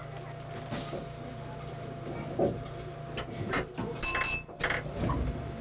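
Inside an electric train's cab stopped at a platform: a low steady hum, then a few sharp knocks and clunks from about two and a half seconds in, with a brief ringing tone among them.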